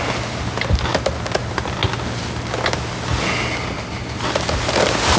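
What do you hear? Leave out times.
A chair creaking and clothes rustling as a seated man shifts his weight and leans back, with a few sharp small clicks and a faint steady low hum underneath.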